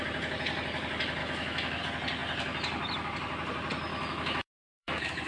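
An engine idling steadily, a low even drone with a fast regular beat. The sound cuts out completely for about half a second near the end, then the same drone resumes.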